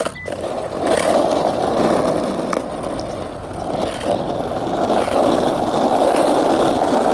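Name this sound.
skateboard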